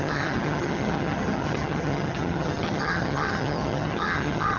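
Crows cawing: two caws at the start, then a run of about five caws from about three seconds in, over a steady outdoor background hum.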